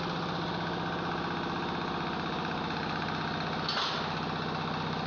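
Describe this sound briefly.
Single-cylinder diesel generator set running steadily, powering a small concrete hollow-block making machine.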